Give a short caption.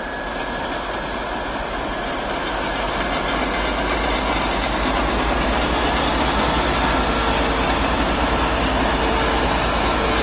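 A TEP70BS diesel passenger locomotive pulls away hauling passenger coaches, its 16-cylinder diesel engine working under load.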